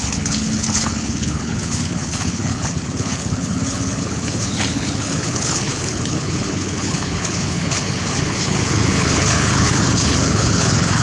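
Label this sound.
outdoor ambience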